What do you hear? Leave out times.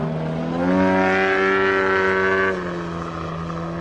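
Engine of a large-scale AJ Laser radio-controlled aerobatic plane in flight.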